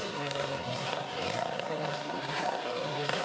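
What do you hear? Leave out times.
Two-stroke chainsaw running continuously as a log is cut.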